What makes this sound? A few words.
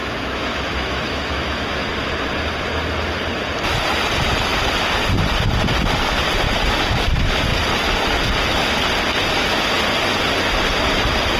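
rain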